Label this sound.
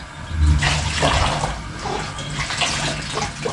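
pouring water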